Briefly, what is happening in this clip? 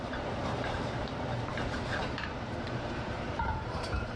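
Kitchen cooking noise: a steady hum and hiss, with scattered light clinks and knocks of a spoon and cookware against a pot and wok.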